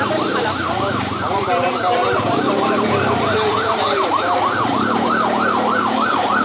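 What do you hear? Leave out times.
Emergency-vehicle siren in a fast yelp.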